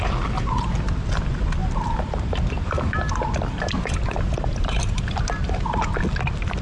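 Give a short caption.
Jamunapari–Saanen cross goats slurping and eating wet feed from a hand-held steel bowl, with scattered clicks and knocks against the bowl.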